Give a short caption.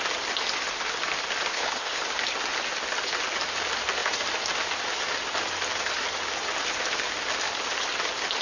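Rain soundtrack: steady rainfall on a surface.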